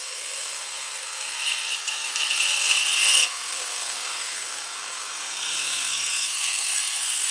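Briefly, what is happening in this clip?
Diamond-blade angle grinder cutting into marble: a high-pitched cutting noise that swells and eases again and again as the blade is worked into the stone.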